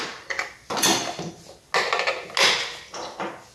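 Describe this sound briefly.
Irregular knocks, clicks and scrapes of a plastic toy Husqvarna 550XP Mark II chainsaw being handled on a wooden workbench while a screwdriver turns a screw in its housing.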